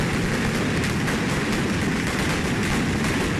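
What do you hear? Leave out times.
A street batteria of firecrackers going off in a continuous, rapid string of loud bangs.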